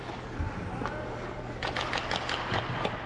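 Ice skate blades gliding and scraping on rink ice, with a run of short, sharp scrapes about halfway through, over a murmur of other people's voices and a steady low hum.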